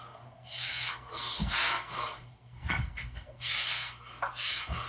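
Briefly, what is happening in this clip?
A man's heavy, forceful breathing under strain.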